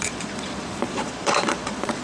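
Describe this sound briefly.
Clear plastic card sleeves and a bag of sleeves being handled as trading cards are slipped into them: scattered soft clicks and crinkles.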